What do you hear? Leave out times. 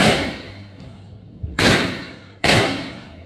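Four pistol shots fired at an uneven pace.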